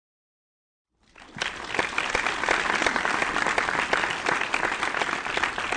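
Audience applause, cutting in suddenly about a second in after total silence and holding steady.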